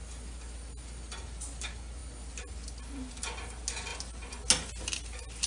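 Metal cooking utensil clicking and scraping against the wire rack of an electric grill as pork steaks are turned, a few scattered light clicks at first, then louder, closer clicks in the second half.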